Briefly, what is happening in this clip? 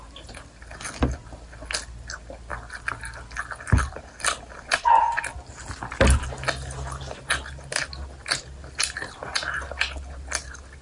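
Close-miked mouth sounds of chewing chicken and rice, eaten by hand: steady wet chewing clicks, with a handful of sharper bites.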